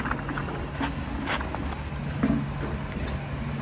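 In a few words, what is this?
outdoor ambience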